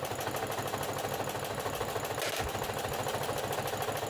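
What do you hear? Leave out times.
Singer Heavy Duty sewing machine running, stitching leather.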